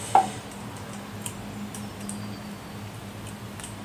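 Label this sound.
spoon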